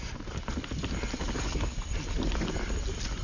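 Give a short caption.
Knolly mountain bike riding fast down a dirt singletrack: a steady rumble of the tyres on the trail, with frequent clicks and rattles from the bike over the bumps.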